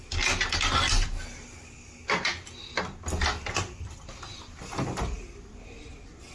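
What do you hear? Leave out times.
Handling noise from a phone carried against a padded jacket and backpack strap: irregular rustling and knocks as the fabric and strap rub and bump the microphone.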